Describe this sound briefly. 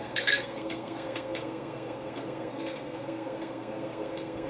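Metal rifle parts being handled.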